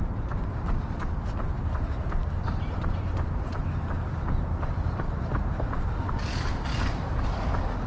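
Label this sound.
footsteps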